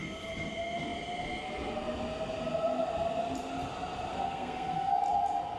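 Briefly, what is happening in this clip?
Red Keikyu electric commuter train pulling out of the station: its traction motors whine and rise steadily in pitch as it accelerates, over the rumble of wheels on rail.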